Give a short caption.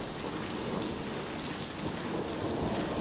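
Heavy rain falling steadily under a thunderstorm.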